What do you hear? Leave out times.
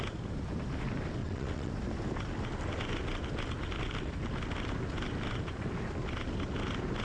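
Heavy wind noise buffeting the handlebar camera's microphone as the mountain bike is ridden at speed, with the bike rattling and clattering over the rough grass and gravel track.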